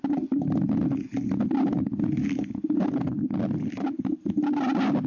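A perfume bottle cap rubbed and scratched against a microphone's grille at close range. It gives a steady low rumble broken by many small clicks.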